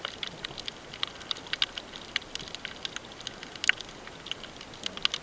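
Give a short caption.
Underwater crackling heard on a rocky reef: a dense, irregular patter of small clicks over a faint hiss, with a few sharper clicks standing out.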